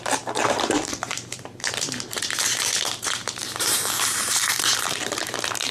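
Foil trading-card booster pack being handled and torn open, its wrapper crinkling and crackling, densest about three and a half to four and a half seconds in as the foil is pulled apart.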